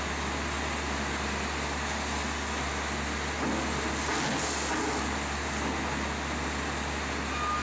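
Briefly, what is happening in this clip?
Case wheel loader's diesel engine running with a steady low hum.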